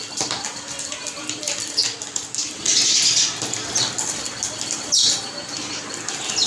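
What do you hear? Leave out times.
House sparrows chirping and flapping their wings as they fly on and off a feeding table, with about half a dozen sharp, high chirps scattered through.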